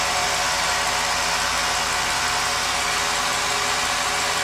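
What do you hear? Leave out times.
Film projector running: a steady, unbroken motor-and-fan whir.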